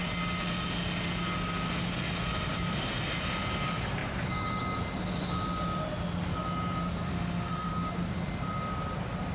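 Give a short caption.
Reversing alarm on construction machinery beeping steadily, evenly spaced, over a vehicle engine's steady drone.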